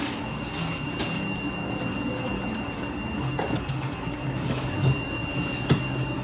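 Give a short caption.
A steady low hum of commercial under-counter refrigerators.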